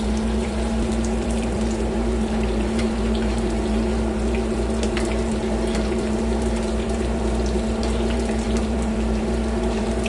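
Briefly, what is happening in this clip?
Pork frying in a wok of oil, sizzling with scattered small pops, over a steady hum.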